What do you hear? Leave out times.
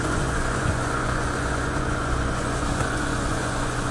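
KTM Freeride 350 single-cylinder four-stroke dirt bike engine running under way.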